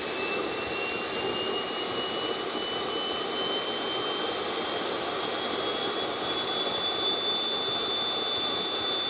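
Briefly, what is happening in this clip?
Small turbine jet engine running on HydroDiesel (80% diesel, 20% water) in a thrust test: a steady roar with a turbine whine that climbs slowly in pitch.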